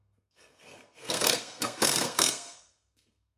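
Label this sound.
cordless drill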